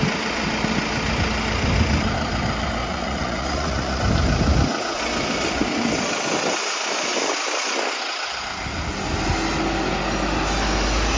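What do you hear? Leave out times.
Engine of a large Marine Travelift boat forklift running as it moves about, a steady low rumble with a hum, the rumble dropping away briefly a couple of times.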